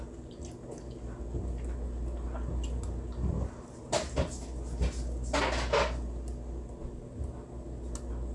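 Plastic blueberry clamshell being handled and berries dropped onto soft oat batter: faint rustles and small taps over a steady low hum, with two louder handling noises about four and five and a half seconds in.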